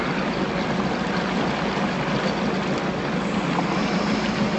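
A boat's motor running steadily at low speed, a low even hum over a hiss of water and wind.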